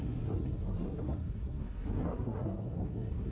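Wind buffeting the microphone: a loud, steady, gusty rumble.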